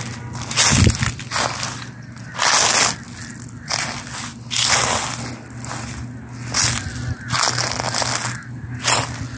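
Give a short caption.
A sneaker stepping on and crushing dry leaves on grass.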